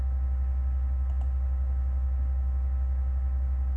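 Steady low hum with a few faint steady higher tones above it, and two faint computer-mouse clicks close together about one and a half seconds in.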